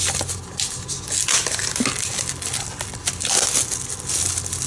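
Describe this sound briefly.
Clear plastic shrink wrap being torn and peeled off a Blu-ray case by hand.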